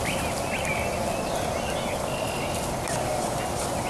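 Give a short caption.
Wild birds chirping and calling repeatedly, with scattered sharp snaps and rustles of twigs and leaf litter underfoot.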